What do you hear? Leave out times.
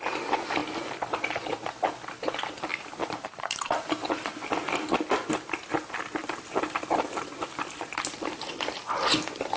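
Close-miked eating sounds: a person chewing and biting mouthfuls of soft tofu stew and grilled saury, with many small wet clicks and crunches.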